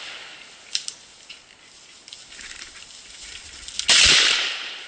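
A shotgun fires once about four seconds in: a sharp blast that rings out and dies away over about a second.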